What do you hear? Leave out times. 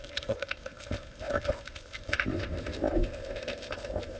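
Muffled underwater water noise heard by a submerged microphone: continuous swirling and sloshing with a few louder surges and faint scattered clicks.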